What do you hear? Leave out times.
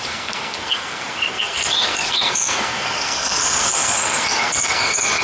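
Songbirds chirping and trilling over a steady rural background.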